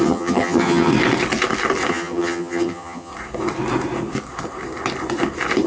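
Shaving brush swirling wet shaving cream around a lathering bowl: a faint, quick, irregular wet patter and scratch of bristles working a lather still thin with water from the brush.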